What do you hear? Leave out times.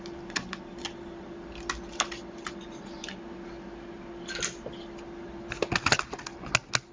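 Scattered clicks and light clatter of a small circuit board, its wires and metal chassis parts being handled inside an open stereo receiver.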